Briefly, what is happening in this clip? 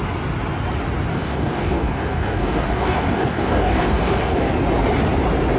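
Road traffic on a busy multi-lane city road: a steady rush of passing cars and buses.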